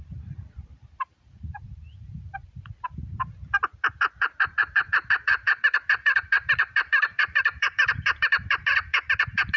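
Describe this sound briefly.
Caged chukar partridge calling: a few separate call notes.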